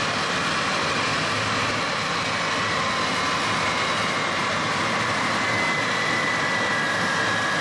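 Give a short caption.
Steady jet turbine noise: a dense rushing hum with a high whine.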